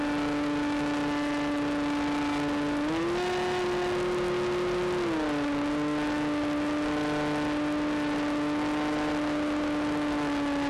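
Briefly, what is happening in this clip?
Electric motor and propeller of a foam FPV trainer plane heard through its onboard camera microphone.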